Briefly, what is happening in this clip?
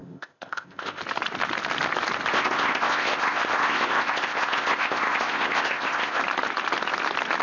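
Large crowd applauding.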